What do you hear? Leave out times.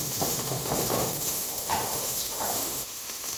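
Sliced smoked sausage and calabresa sausage sizzling as they fry in oil in a nonstick frying pan.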